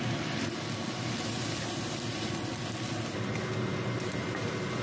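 Fried rice sizzling in a frying pan while a wooden spatula stirs and scrapes it, over a steady, even rushing noise from the stove area, with a few light taps of the spatula on the pan.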